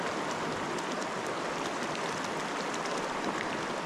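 Creek water running over rocks: a steady, even rush with scattered small splashes.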